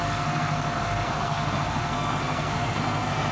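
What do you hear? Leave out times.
Case IH JX100 tractor's diesel engine running at a steady, even speed while it drives along spraying, heard from inside the cab.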